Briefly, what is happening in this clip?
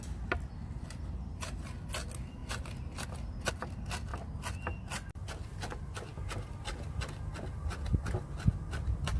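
Chef's knife chopping fresh herbs on a wooden cutting board.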